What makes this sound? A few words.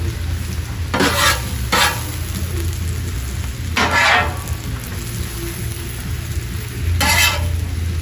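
griddle cooking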